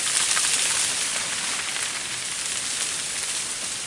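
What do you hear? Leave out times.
Freezing rain falling on ice-glazed tree branches.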